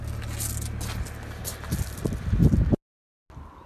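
Car boot floor panel being handled and lowered over the spare wheel well: a loud thump at the start, scraping and handling noise, then a few louder knocks shortly before the sound cuts out for a moment.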